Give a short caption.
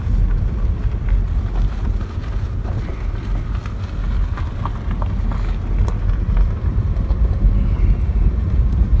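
Car driving slowly on a rough gravel road, heard from inside: a steady low rumble of tyres and engine.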